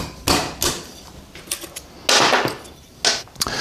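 A hand-held bench chisel paring into a wooden block, making a series of sharp, irregular cracks as chips split away, about eight in four seconds.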